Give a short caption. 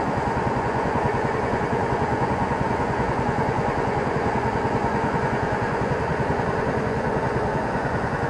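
Small riverboat's engine running steadily at cruising speed, an even rapid chugging with no change in pace.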